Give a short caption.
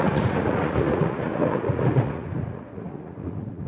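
A thunderclap.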